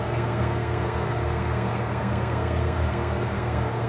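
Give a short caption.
A steady low mechanical hum that holds an even level throughout, with no clear breaks or strokes.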